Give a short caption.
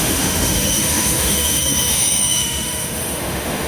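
Freight cars of a long train rolling past on a curve, a steady rumble of wheels on rail. Over it are high, shifting squeals that come and go: wheel flanges grinding against the rail through the curve.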